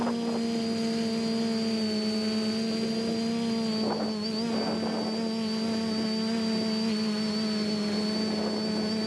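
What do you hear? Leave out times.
Brushless motors and propellers of a TBS-frame quadcopter in flight, heard through its onboard camera: a steady buzzing hum with a high whine above it, the pitch shifting slightly with the throttle.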